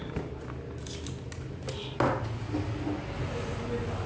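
Paper gift bag and cardboard watch box being handled on a wooden desk: light rustles and small taps, with one sharp knock about two seconds in, over a steady low hum.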